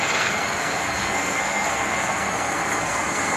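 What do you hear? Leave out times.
Railway turntable turning with a steam locomotive and tender aboard: a steady mechanical running noise with a thin, steady high whine.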